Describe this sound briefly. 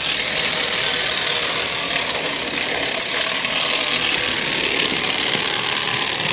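Lux track-cleaning car for Märklin track running with its built-in vibrator shaking the grinding pad against the rails: a loud, steady rattling buzz.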